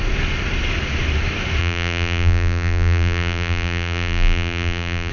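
Wind rushing and buffeting over a helmet camera's microphone on a moving motorcycle, a steady deep rumble with a hiss over it that eases briefly about halfway through. The Hyosung cruiser's engine runs underneath at road speed.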